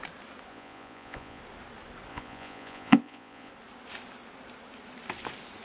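Large honey bee swarm buzzing steadily in the air, with one sharp knock about three seconds in and a few lighter ticks near the end.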